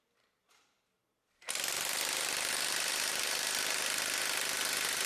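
Milwaukee 2868-20 cordless 1-inch D-handle impact wrench hammering continuously on a torque dyno through a 1-inch to 3/4-inch impact reducer adapter, a 5-second working-torque run. The rapid, even hammering starts about a second in, after a few faint clicks.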